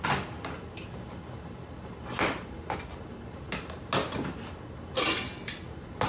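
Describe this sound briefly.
Irregular sharp pops and ticks from a lidded pan of crab cooking on the stove.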